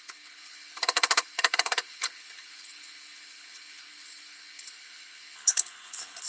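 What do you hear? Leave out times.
A hand ratchet clicking in two quick runs as the pressure-plate bolts are run down onto a flywheel, with scattered light metal clinks between them.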